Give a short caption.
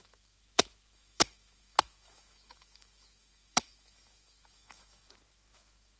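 Axe chopping into wood.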